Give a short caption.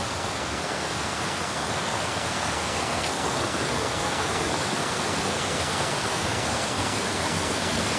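Mountain creek running high with snowmelt, raging.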